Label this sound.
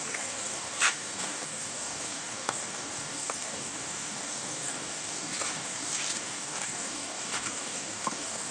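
noise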